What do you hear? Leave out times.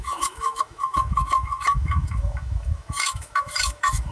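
Large knife blade scraping and shaving a green bamboo stalk in quick repeated strokes.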